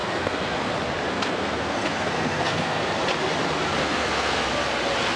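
Rain falling steadily on wet pavement and road, a constant hiss, with traffic running on the wet street.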